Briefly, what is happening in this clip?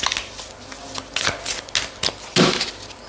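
A deck of tarot cards being shuffled by hand: a quick run of light slaps and flicks of card against card.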